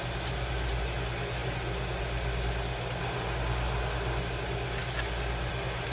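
A steady low hum with a few faint ticks over it.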